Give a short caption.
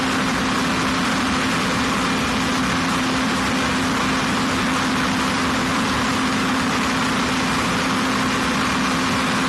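Loud, steady machine drone with a constant low hum, like a motor or engine running without change.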